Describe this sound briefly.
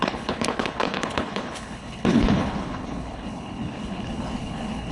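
Aerial firework shells bursting. It opens with a dense crackle.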